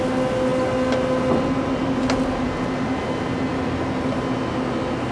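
Mori Seiki SL-75A CNC turning center running idle: a steady machine hum with a couple of faint clicks.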